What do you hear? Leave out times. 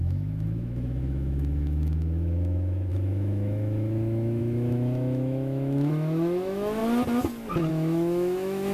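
Turbocharged Honda Prelude four-cylinder engine heard from inside the car on a hard acceleration run.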